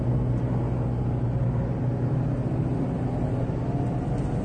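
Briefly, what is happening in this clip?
Kobelco SK200-8 excavator heard from inside the cab: the diesel engine runs steadily under working load while the hydraulics whine, rising and falling as the arm and bucket swing.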